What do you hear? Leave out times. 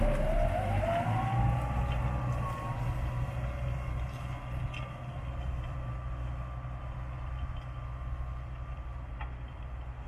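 Tractor engine running under load as it pulls a Gregoire Besson Normandie 2500 short disc harrow through the soil.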